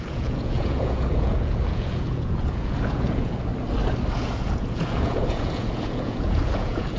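Wind buffeting the microphone, with sea waves washing against the rocks of a stone jetty, a steady noisy wash throughout.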